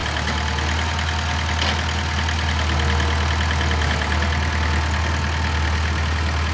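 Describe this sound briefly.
Massey Ferguson 165 tractor engine idling steadily.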